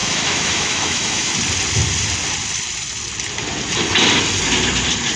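Load of rock and gravel sliding and tumbling off the raised body of a dump truck: a steady rush of falling stones with two heavier thumps, the second and louder about four seconds in.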